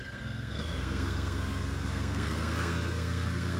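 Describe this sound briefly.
Vittorazi Moster 185 Plus paramotor engine, a single-cylinder two-stroke, running at low throttle.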